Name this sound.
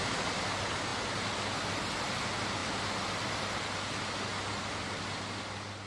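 fountain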